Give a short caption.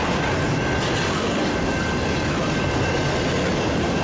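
Canadian National double-stack intermodal train rolling past at close range: a steady loud rumble and rattle of the well cars and wheels, with a few sharp clacks and a thin steady squeal of wheels against the rail.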